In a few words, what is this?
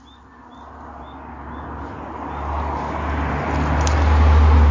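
engine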